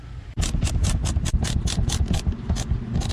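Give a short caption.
Ratchet wrench clicking as it works the steering-column nut holding the steering-wheel hub.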